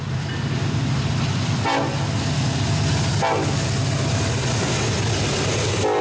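Freight train's lead diesel locomotives passing close, their engines rumbling loudly with the wheels on the rails. The locomotive horn sounds briefly about 1.5 and 3.2 seconds in, then a long blast starts about 5.5 seconds in.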